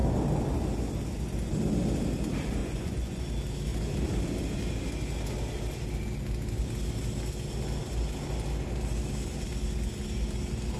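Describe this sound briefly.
Flux-cored arc welding on thin steel.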